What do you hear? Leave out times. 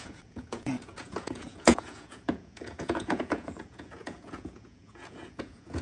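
Plastic clicks, taps and rubbing as a red LED reflector light is handled and pressed into its clips in a car's rear bumper.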